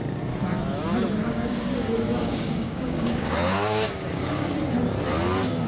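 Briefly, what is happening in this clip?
Motorcycle engine revving up and down again and again.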